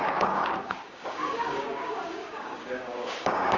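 Hammer striking a set of hollow leather punches bound together, punching brogue holes through leather: sharp taps, three in the first second and two more near the end.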